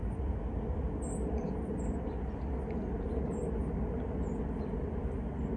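Cedar waxwings calling: short, very high, thin notes scattered through, over a steady low rumble.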